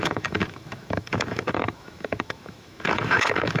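Camera handling noise: a run of knocks and rubbing against the microphone as it is moved, a short lull about two seconds in, then louder rubbing near the end.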